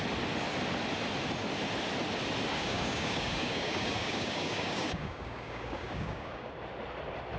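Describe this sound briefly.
Diesel-hauled coal train of loaded hopper wagons rolling past, the wagons' wheels clattering over the rail joints.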